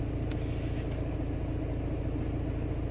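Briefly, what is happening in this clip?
Car engine idling steadily with the manual gearbox in neutral, heard around the gear lever, which is said to make a friction noise in the shift stick.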